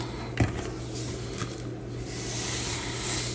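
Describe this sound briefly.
Trading cards being handled and slid through a stack: a soft rustle of card stock and a few light clicks and taps, over a steady low hum.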